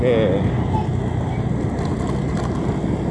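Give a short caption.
Wind rushing over the microphone of a moving vehicle, over a steady low engine hum.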